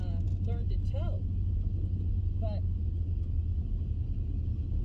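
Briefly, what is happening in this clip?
Steady low rumble of a vehicle's engine and road noise heard inside the cab, with a woman's voice speaking in short snatches over it.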